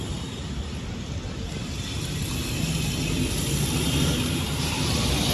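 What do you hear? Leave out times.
Jet engines of a departing airliner climbing overhead: a low, steady rumble with a rising hiss that grows steadily louder.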